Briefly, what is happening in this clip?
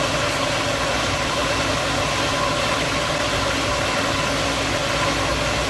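1996 Ford Mustang engine idling steadily while it warms up, circulating antifreeze through the cooling system as it is bled.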